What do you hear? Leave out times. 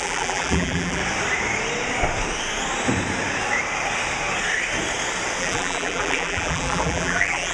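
Several radio-controlled 4WD short course trucks racing on an indoor track. Their electric motors whine, rising and falling in pitch, over a steady din, with a few sharp knocks from the trucks hitting the track or barriers.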